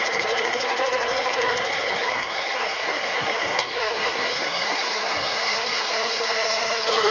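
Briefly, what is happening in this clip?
Milling machine running with its face mill taking a deeper cut across a rough metal casting: a steady machining noise over the machine's running hum.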